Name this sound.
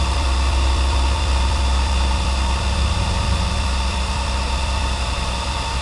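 car engine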